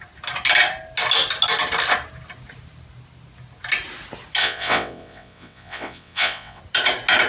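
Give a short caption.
Socket ratchet wrench clicking in quick runs as the muffler flange bolts are tightened down onto the exhaust manifold.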